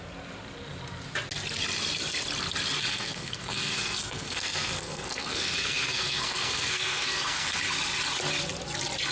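Running water, starting about one and a half seconds in and going on steadily with small surges.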